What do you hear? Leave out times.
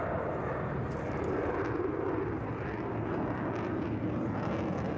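A military jet's engines running loud as it flies past overhead: a steady, dense rush that swells and shifts slowly in tone.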